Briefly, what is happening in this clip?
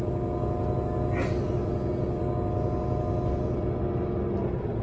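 The Cummins ISL G natural-gas straight-six of a Solaris Urbino 18 articulated bus idles steadily, heard from inside the bus.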